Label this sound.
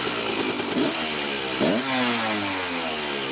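dirt bike engine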